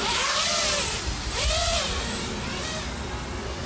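FPV quadcopter's brushless motors and propellers revving in two quick throttle bursts, each rising then falling in pitch. They then settle into a steadier, quieter hum in flight.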